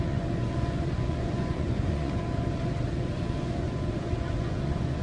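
Detroit Diesel Series 50 engine of a 1995 New Flyer D40LF transit bus running steadily under way, heard from inside the passenger cabin, with a steady high tone over the low engine sound and tyre noise from the wet road.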